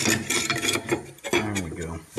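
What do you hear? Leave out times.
Wooden hammer handle forced through the centre hole of a steel saw-blade axe head: wood rubbing and scraping against the steel, broken by a few sharp knocks.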